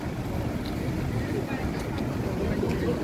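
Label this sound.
pickup truck engine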